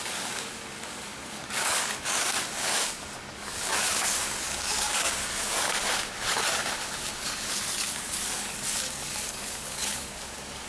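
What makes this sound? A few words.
cat toy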